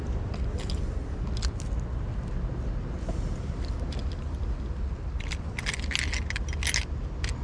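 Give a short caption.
Lures with metal hooks and spoons rattling and clicking in a clear plastic tackle box as they are picked through by hand.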